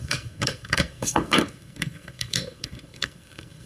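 Hard plastic clicking and tapping as the toy robot's grey plastic guns are handled and fitted against the figure: a dozen or so sharp, irregular clicks over the first two and a half seconds, then near quiet.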